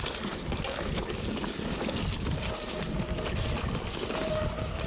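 Mountain bike descending a dirt forest singletrack: tyres rolling and the bike rattling over bumps and roots, with wind on the handlebar camera's microphone. A faint steady whine joins about halfway through.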